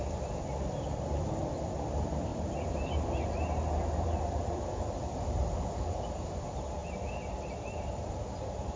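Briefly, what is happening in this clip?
A constant low droning hum of distant industrial noise, which the uploader takes to be a nearby power plant.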